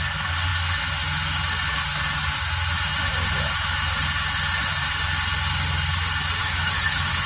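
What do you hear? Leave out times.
Cordless drill spinning a wire brush against an aluminium transmission housing, scrubbing off old RTV sealant. The motor runs steadily under light load with a constant high whine.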